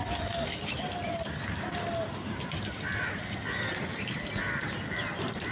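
House crows calling with short caws, first about once a second, then several higher calls close together from about three seconds in.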